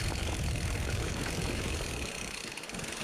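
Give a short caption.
Mountain bike riding down a narrow dirt singletrack: tyres rolling over dirt and rock under a steady low rumble, with scattered clicks and knocks from the bike rattling over the bumps.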